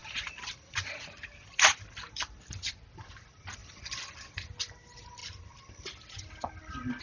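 Footsteps and shuffling over loose ground, heard as irregular crackling clicks, with one sharper crack about two seconds in.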